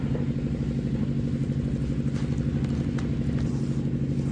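An engine idling steadily with a fast, even pulse.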